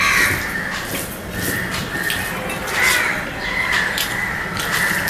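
Fingers mixing rice and greens on a steel plate, with small clicks and smacks of eating. A bird caws several times in the background.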